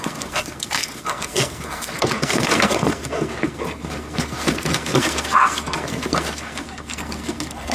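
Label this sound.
dog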